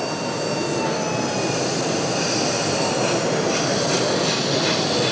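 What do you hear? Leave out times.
Running-train sound.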